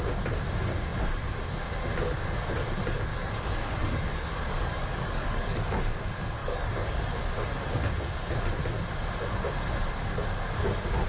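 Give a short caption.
Steady rumble of a Russian passenger train running on the track, heard from inside a compartment sleeping car, with faint knocks of the wheels.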